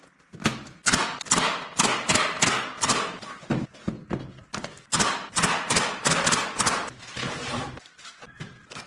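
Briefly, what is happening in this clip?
Pneumatic brad nailer firing brads into pine boards.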